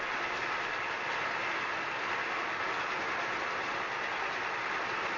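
End mill on a Bridgeport milling machine cutting a slot in a mild-steel angle plate, a steady cutting noise with happy little chirps as cutting oil is brushed onto the cut. It cuts off suddenly near the end.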